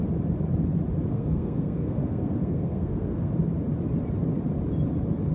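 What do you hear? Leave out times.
Airbus A320 jet engines at takeoff power in the initial climb just after liftoff, heard inside the cabin as a steady low rumble.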